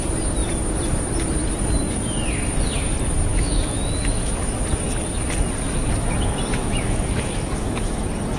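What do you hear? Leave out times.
Outdoor ambience.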